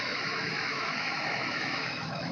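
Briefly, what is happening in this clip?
Kubota MU5501 tractor's four-cylinder diesel engine running under load as it drives a rotavator through wet, sticky mud.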